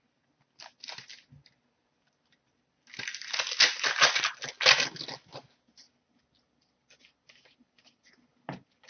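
A pack of hockey trading cards being torn open, its wrapper crackling and crinkling for about two and a half seconds in the middle. There is a brief rustle about a second in, and light clicks of the cards being handled near the end.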